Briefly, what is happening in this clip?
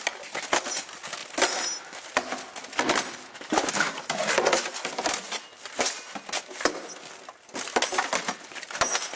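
Medieval sword-and-shield sparring in armour: a rapid series of sword blows clattering against shields, helmets and plate, with armour clinking as the fighters move.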